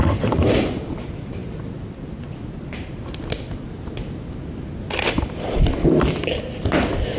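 Footsteps crunching over paper and debris on a littered floor. There are a few sharp crunches right at the start, the loudest of them, then a quiet stretch, then irregular crunching steps again from about four and a half seconds in.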